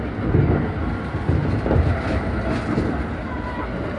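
Electric commuter train's running noise heard from inside a passenger car as it comes into a station: a steady low rumble with a few heavier low thuds.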